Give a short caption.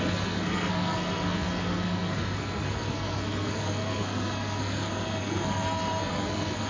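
Steady low electrical and machinery hum in a machine hall.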